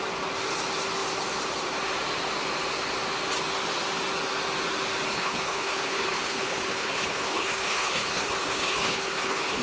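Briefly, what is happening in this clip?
Electric nail file with a coarse sanding band running at a steady high speed with an even hum, sanding gel colour off a fingernail. Underneath it runs the steady rush of a nail dust collector's fan.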